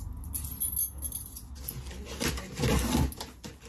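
Handling noise: a string of small clicks and light clinks as small objects are handled in the hands, then a few louder rustles and knocks about two and a half to three and a half seconds in.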